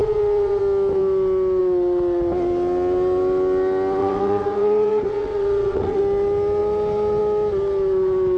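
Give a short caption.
2008 Yamaha R6's inline-four engine through an Akrapovic exhaust, running high in the rev range under way: a loud, high-pitched howl that rises and falls gently, with brief dips in pitch several times.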